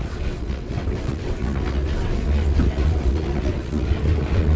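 Passenger car of a small steam-hauled tourist train rolling along the track, heard from aboard: a steady low rumble with irregular rattling.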